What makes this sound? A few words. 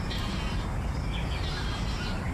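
night heron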